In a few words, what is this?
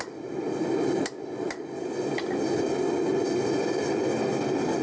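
hammer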